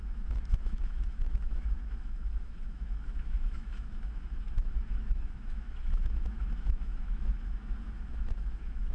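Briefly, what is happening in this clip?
Wind buffeting the camera microphone and the rumble of a bike rolling over a rough, rutted dirt track.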